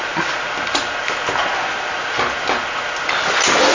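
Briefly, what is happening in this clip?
Fingers working a cloth-braided wire, handling its woven covering to open a gap for a branch splice: faint rustles and small clicks.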